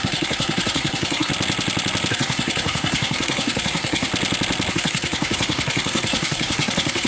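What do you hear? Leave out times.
Vintage Suffolk stationary engine running steadily with an even, rapid beat, belt-driving a small single-cylinder air compressor that is pumping up a garden pressure sprayer.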